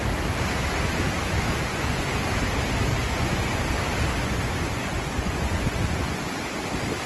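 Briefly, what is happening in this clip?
River rapids and a small waterfall rushing over boulders in a steady, full roar of whitewater.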